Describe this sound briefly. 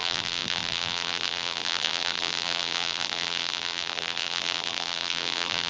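Heavy hailstorm with rain: countless small hailstones pelting brick paving and patio furniture, a loud, steady, dense clatter over the hiss of rain.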